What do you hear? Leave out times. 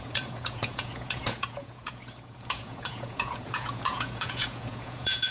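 Hot oil in a frying pan crackling and spitting.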